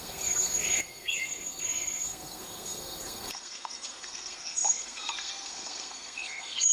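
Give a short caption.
Wild birds chirping and singing, many short high calls over faint outdoor background noise.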